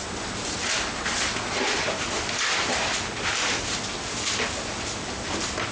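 A string of short scuffs and taps as a puppy is set on a table and its feet are placed: paws and claws on the tabletop and hands on its fur, the loudest about two and a half seconds in.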